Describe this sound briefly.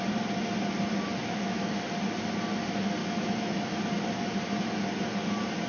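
Steady cabin noise inside a Boeing 777-300ER taxiing: a low hum from its GE90 engines at low thrust and the air-conditioning hiss, with a faint steady whine over it.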